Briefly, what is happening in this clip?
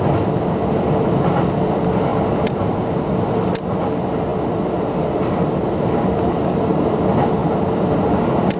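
JR Shonan Shinjuku Line electric commuter train running, heard inside the carriage: a steady rumble of wheels on rails with a constant hum and occasional light clicks.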